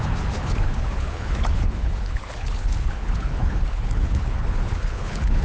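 Wind buffeting the microphone: a loud, gusting low rumble, with a few faint clicks from the wire-mesh fish trap being handled.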